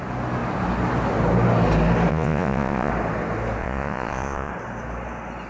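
A motor vehicle passing by, its engine and tyre noise swelling to a peak about two seconds in and then slowly fading.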